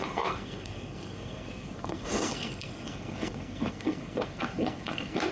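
Close-up sound of a person biting into and chewing tender grilled beef tongue: a run of short, soft, wet mouth clicks, several a second, begins a little past halfway, after a brief soft rustle about two seconds in.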